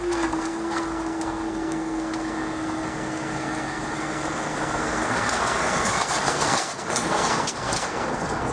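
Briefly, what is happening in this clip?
Cars driving over the level crossing one after another, with a few sharp knocks.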